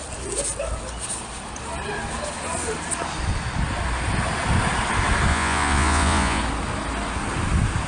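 A car passing along the street, its engine and tyre noise swelling over a few seconds, loudest about six seconds in, then fading.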